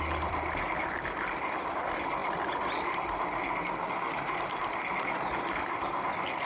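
Garden-railway train rolling along the track, heard from a wagon riding in the train: a steady running noise from the wheels on the rails, with scattered faint clicks.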